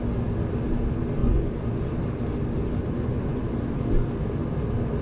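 Mr. Heater MH70KTFR kerosene forced-air radiant heater running: a steady blower-fan and burner noise with a faint low hum, about as quiet as a box fan. Two brief knocks about a second in.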